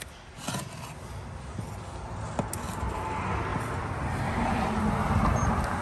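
Handmade steel knife slicing through a worn cloth in short quick cuts. A steady rumbling noise swells from about halfway and is loudest near the end.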